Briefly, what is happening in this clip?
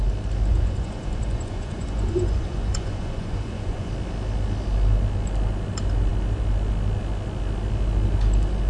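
Steady low hum of background noise, with a few faint, scattered computer mouse clicks.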